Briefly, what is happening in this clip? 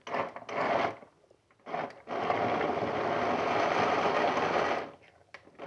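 Countertop blender with a plastic jar grinding a thick, chunky load of raw onion and tomato with a little water. It runs in about a dozen short pulses.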